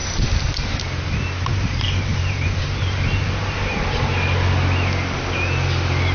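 Short wavering bird calls repeated over a steady low hum, with a few sharp clicks in the first two seconds.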